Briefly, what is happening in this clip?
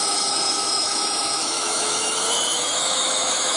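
Makita 36 V cordless drill driving a Jet Winch 40A capstan winch, hoisting a 220 kg log under load.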